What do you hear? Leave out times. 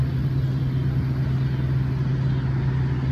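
Steady low hum of a running motor or engine, unchanging.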